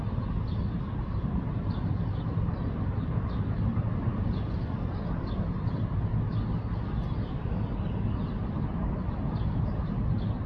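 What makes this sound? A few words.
outdoor ambience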